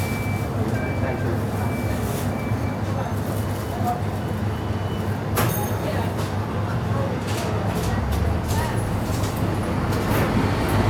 WM Vicars & Son, West Street, Reading, UK - Buying a rabbit
WM Vicars & Son, on West Street was the only butchers’ shop in Reading where you could buy game. I think it closed in 2014 so this is now an extinct sound. Buying meat there and witnessing the ruby red blood droplets in the sawdust underneath the hanging deers and pheasants was a more visceral experience than buying a polystyrene tub with anonymous lumps of flesh in it, wrapped in clingfilm, from the supermarket. I bought rabbit often as it is a lean meat which is guaranteed to have had a great, wild life; we have a surplus of wild rabbits running about the countryside; and it is cheap. The sound of the butcher deftly jointing the rabbit was a necessary part of my eating it, and whatever meat I eat in my life, somewhere someone has cut it up. Like so many small and local businesses, the butcher was unable to keep going in Reading and to compete with the prices set by the supermarkets for produce.